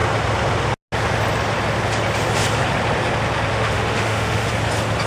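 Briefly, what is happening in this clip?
An engine idling steadily.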